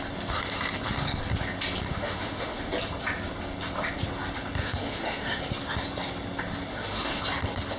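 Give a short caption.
Dogs eating from stainless steel bowls: wet, clicky chewing and lapping, with the food and tongues working against the metal.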